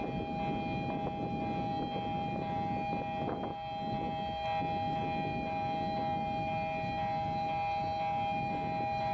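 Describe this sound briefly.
A railway bascule bridge's warning siren sounding continuously while the span lowers. It holds a steady chord of high tones without wavering, over a rough noise underneath.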